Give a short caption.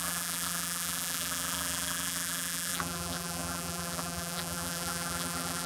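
Small petrol engine of a Rotakt walk-behind sickle-bar mower being started: a few clicks.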